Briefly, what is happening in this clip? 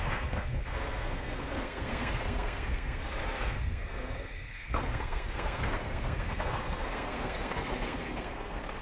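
Wind rushing over a moving camera's microphone at riding speed, over the rumble of mountain-bike tyres on a hard-packed dirt trail.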